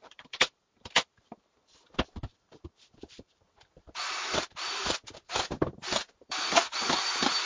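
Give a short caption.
Power screwdriver work on drywall.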